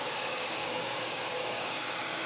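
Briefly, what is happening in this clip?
Shaper Origin handheld CNC router with its spindle running, a steady whirring hiss that holds an even level throughout, during a pocketing cut.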